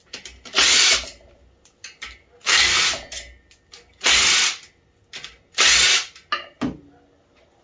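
Cordless impact driver hammering out 10 mm bolts in four short bursts, about one and a half seconds apart, each under a second long. Between the bursts are small clicks of bolts and the socket being handled, and there is a short clink near the end.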